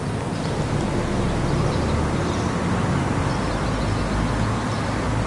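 Outdoor ambience: a steady low rumble, with a few faint high chirps and one small click.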